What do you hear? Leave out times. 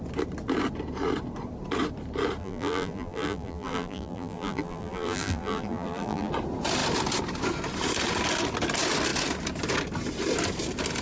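Eating salad: a fork clicking and scraping in a plastic salad container, with crunchy chewing.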